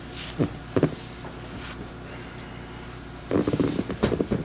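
A couple of short knocks, then about a second of rapid creaking and rustling near the end, from a patient shifting on a padded chiropractic table while being positioned.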